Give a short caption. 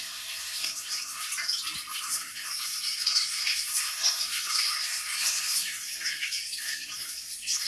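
A stream of urine splashing into toilet bowl water.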